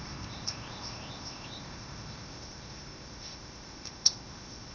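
Two sharp clicks, a small one under a second in and a much louder one about four seconds in, as a fingernail file pokes and presses down on the Try Me tab inside a talking doll's back, working it away from the spring bar it must not touch. A steady low hum runs underneath.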